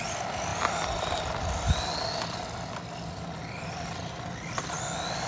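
Haiboxing 18859E 1/18-scale RC truck running on asphalt: its 390 brushed motor and drivetrain whine steadily under throttle, with a single thump about one and a half seconds in.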